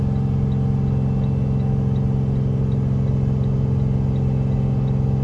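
Cab interior of a 2019 Jayco Seneca Super C motorhome on a Freightliner chassis: the diesel engine drones steadily along with road noise while cruising. Faint ticking about three times a second comes from the hazard flashers.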